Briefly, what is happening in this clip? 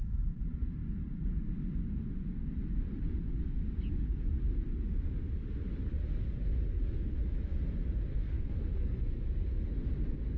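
Car driving at speed: a steady low rumble of tyre and wind noise.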